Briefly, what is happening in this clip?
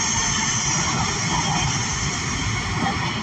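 Breda A650 subway car running through a tunnel, heard from inside: a steady rolling noise of wheels on rail.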